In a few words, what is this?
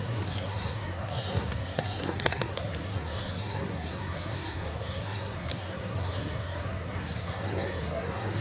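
chirping animal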